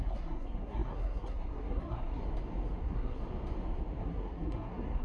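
Steady low rumble of road and wind noise inside a car's cabin while cruising on a highway.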